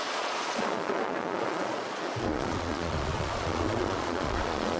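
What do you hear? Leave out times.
Heavy storm rain falling, a dense steady hiss of water.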